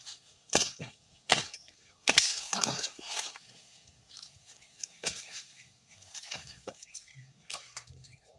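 Machete blade chopping a thin sapling: four sharp strikes on the wood in a row, under a second apart, then a few sparser ones, with some cracking of the wood.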